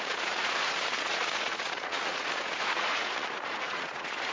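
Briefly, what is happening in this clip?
Wind rushing over the camera microphone in paraglider flight: a loud, steady rush of airflow noise that swells slightly and eases again.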